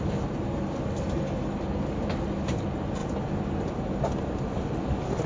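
Steady low rumble of a Shinkansen bullet train heard from inside the passenger cabin, with a few faint, light ticks over it.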